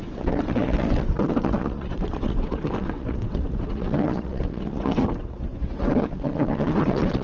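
Mountain bike descending a dirt trail at speed: wind buffeting the camera microphone over a steady rumble of tyres on the ground, with frequent irregular rattles and knocks from the bike over bumps.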